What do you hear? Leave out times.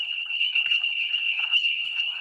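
A steady, high-pitched animal trill without a break, the night call of a frog or insect chorus at the water's edge, over softer scattered chirps lower down.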